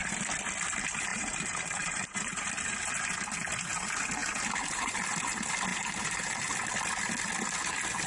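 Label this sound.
running water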